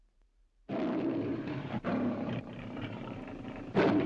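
The MGM trademark lion roaring: a sudden loud roar about a second in, a brief break near the middle, then further roars, over a faint low hum from the old soundtrack.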